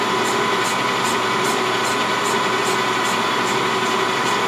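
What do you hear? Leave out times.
Benchtop metal lathe running steadily, spinning an aftermarket Stihl MS 660 chainsaw cylinder in its chuck. A constant motor and gear whine with an even, fast ticking over it.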